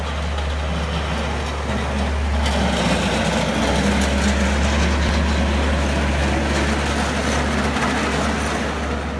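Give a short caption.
New Holland 655E backhoe's diesel engine running with a steady low drone while plowing.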